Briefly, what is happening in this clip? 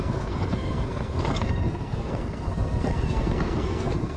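Alpine coaster sled rolling fast along its steel rails: a steady rumble from the wheels with scattered clacks, and wind buffeting the microphone.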